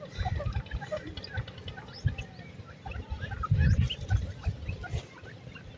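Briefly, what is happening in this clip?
Grey francolins giving many short calls and chirps, scattered throughout. Low rumbles come and go.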